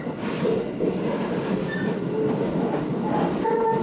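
Electric train pulling out of a station, heard from inside the passenger car: running noise of the motors and wheels slowly grows louder as it gathers speed, with a few brief whining tones.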